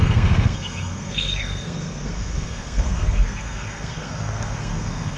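An engine idling with an even low pulsing, which stops abruptly under a second in. After that there is quiet open-air ambience with a few faint bird chirps.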